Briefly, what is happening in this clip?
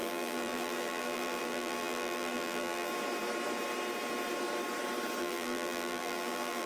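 Electric motor of a woodworking machine running steadily: a constant whine made of several steady tones over a noisy hiss, with no change in speed or load.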